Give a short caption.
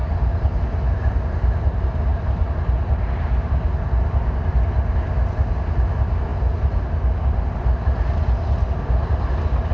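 Steady low diesel rumble of idling rail-yard machinery, with a constant hiss over it and no distinct events.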